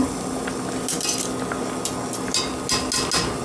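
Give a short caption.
Metal kitchen tongs clicking and clinking against the sides of a stainless steel saucepan while lifting boiled corn cobs out.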